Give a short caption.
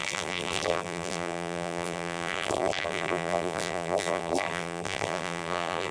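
Scattered sharp clicks and light clinks of a metal-and-plastic Beyblade spinning top being gripped, turned and handled by hand.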